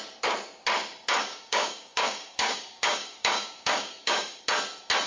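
Hammer striking a truck's steel door hinge to drive out the worn bottom hinge pin: steady, evenly spaced metal-on-metal blows, about two and a half a second, each with a short ring.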